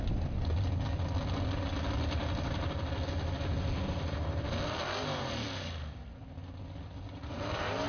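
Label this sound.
car engine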